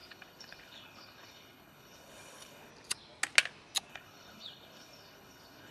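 A quick run of sharp plastic clicks and taps a little past the middle, as a clear plastic food-container lid is handled and set down on pavement. Birds chirp faintly in the background.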